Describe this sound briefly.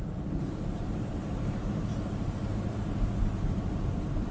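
Steady engine and road noise inside a moving vehicle's cabin, on a wet road.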